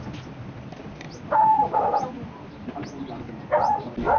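Birds calling: a short call about one and a half seconds in and another near the end, with faint high chirps in between.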